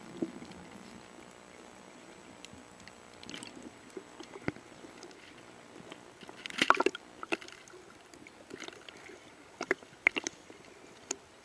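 Water sloshing and splashing against a snorkeler's camera at the waterline, over a steady faint hiss; a cluster of louder splashes comes about six and a half seconds in, and several sharp splashes follow near the end.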